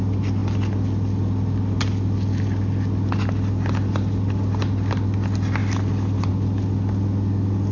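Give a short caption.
A steady low hum.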